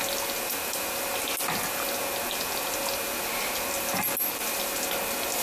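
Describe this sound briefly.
Metal ladle scooping thick curry sauce from a pan into a small glass bowl: a few scattered clicks and wet plops over a faint steady hum.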